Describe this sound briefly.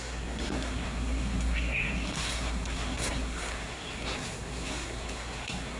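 A large banana leaf swept back and forth to fan a wood fire under a clay pot.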